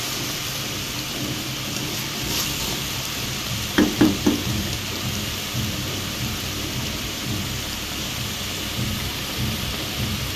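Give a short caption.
A thin fish curry of hilsa, new potatoes and tomatoes simmering and sizzling steadily in a karahi in its last minutes of cooking, with coriander just stirred in. A few sharp knocks of a utensil against the pan.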